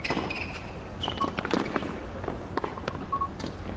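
A tennis rally on a hard court: several sharp racquet-on-ball strikes mixed with short, high squeaks of shoes on the court.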